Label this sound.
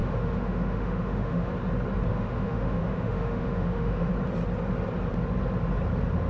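machine hum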